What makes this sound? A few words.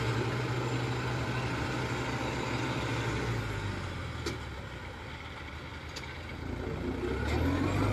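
crawler carrier engine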